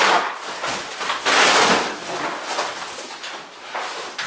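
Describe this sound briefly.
Cardboard shipping box and the plastic-wrapped rolled mattress inside it scraping and rustling as the mattress is hauled out, in a few separate swishes of noise.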